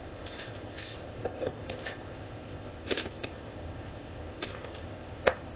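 Metal spoon stirring a thick egg and potato curry in an earthenware pot, with scattered clinks and scrapes against the pot over a steady low hum.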